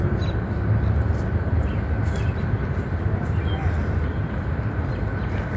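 Outdoor ambience: a steady low rumble and hiss, with faint voices now and then.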